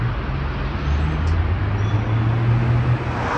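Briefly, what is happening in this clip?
Road traffic.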